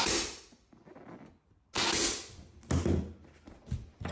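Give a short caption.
Pneumatic upholstery staple gun driving 6 mm staples through a vinyl seat cover into a plastic motorcycle seat base. There are about a dozen sharp shots at irregular intervals, with quieter scuffing of the cover being handled between them.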